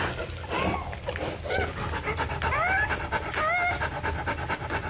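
Rhodesian Ridgeback dam panting rapidly and steadily while in labour, with newborn puppies giving short high-pitched squeaks: one about a second in, one near two seconds, and a pair of rising squeaks around three and four seconds in.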